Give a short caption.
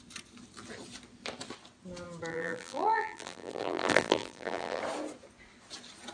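Velcro tabs on a travel-crib mattress being pulled through the crib's bottom fabric and pressed shut.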